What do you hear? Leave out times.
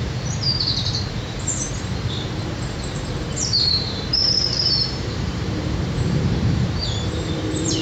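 Small birds chirping and calling on and off, with short high notes and quick falling whistles, over a steady low background rumble.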